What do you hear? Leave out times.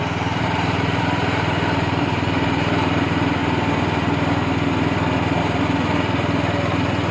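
Small gasoline engine running steadily, driving a screw press that squeezes grated coconut into milk.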